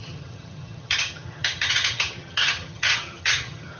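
About a dozen sharp plastic clicks in small groups as a Marc Jacobs lip gloss stick is handled and opened: the cap coming off and the tube being worked.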